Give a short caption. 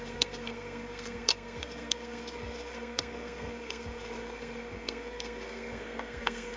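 Chef's knife cutting and dicing raw chicken breast on a wooden cutting board: irregular light taps of the blade striking the board, over a steady hum.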